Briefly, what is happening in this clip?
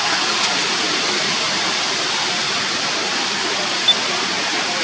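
Steady outdoor background hiss in a forest, with a few faint, short high chirps here and there.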